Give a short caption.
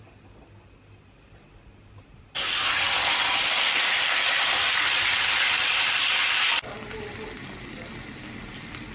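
Food sizzling in hot oil in a wok while a spatula stirs it, with a few sharp clicks of the spatula against the pan.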